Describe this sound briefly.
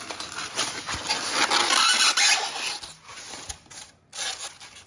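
Polystyrene foam packing blocks rubbing and scraping against each other and against plastic wrap as an item is lifted out.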